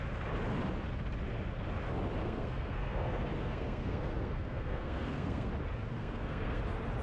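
Loud, steady wind buffeting on the microphone from riding a Nami Burn-E electric scooter at speed.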